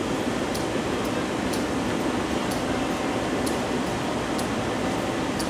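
Steady rumbling hum inside an underground Muni Metro station, with faint ticks about once a second.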